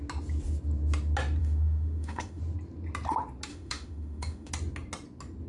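A utensil clicking and tapping against the inside of a glass jar while pickled beetroot, shallots and chili in brine are stirred: irregular sharp clinks, with one short ringing clink a little after a third of the way in. A low hum runs underneath in the first half.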